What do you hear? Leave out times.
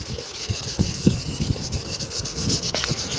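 Wet sandpaper rubbing in short, quick back-and-forth strokes over a car's painted side-mirror housing, sanding down peeling clear coat.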